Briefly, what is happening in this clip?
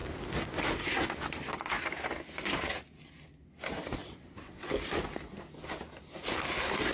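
Irregular rustling and crinkling noises with a few short quiet gaps: the phone being handled and rubbed close to its microphone.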